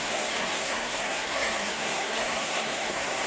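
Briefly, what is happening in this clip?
Steady heavy rain falling: an even, loud rushing hiss that does not let up.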